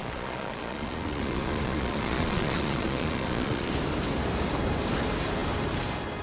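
Ocean surf breaking and washing over coastal rocks: a steady rushing that swells about a second in and eases near the end.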